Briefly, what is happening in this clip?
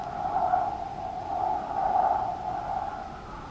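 Wind whistling over the balloon payload's camera housing, a wavering hollow tone that rises and falls in strength.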